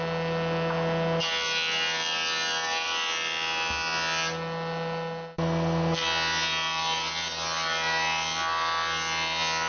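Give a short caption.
Stationary woodworking machines running: a steady motor hum, broken by long stretches of noisy cutting as boards are sawn and fed through. The sound switches abruptly several times.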